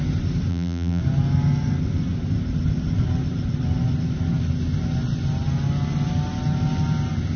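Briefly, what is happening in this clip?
Small petrol engine of a mini rice thresher running.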